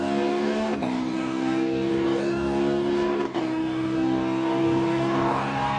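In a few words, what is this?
motorcycle engine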